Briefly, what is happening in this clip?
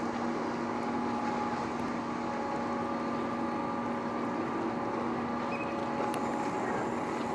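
Steady hum of a large car ferry's machinery running at the quay ahead of departure, with a few held tones in it and no change throughout.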